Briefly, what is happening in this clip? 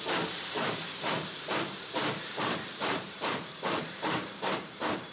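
Steam locomotives R766 and 5917 double-heading a train. A steady hiss of steam comes first.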